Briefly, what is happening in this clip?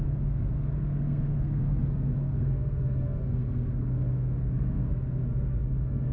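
2019 VW Golf 7 GTI TCR's turbocharged four-cylinder engine, heard from inside the cabin, pulling hard under acceleration with its pitch rising.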